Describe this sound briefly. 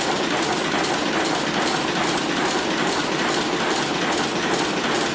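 FEDA cold heading machine for bolts and screws running, a steady, fast, even mechanical clatter from its repeated strokes.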